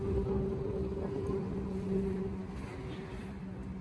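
A road vehicle's engine running close by, a steady low hum that slowly fades, over traffic rumble.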